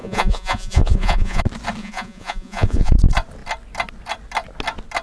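Steady ticking of a countdown clock, about four ticks a second. Two stretches of heavy low thuds come around one and three seconds in, louder than the ticking.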